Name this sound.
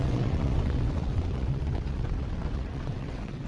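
thunderstorm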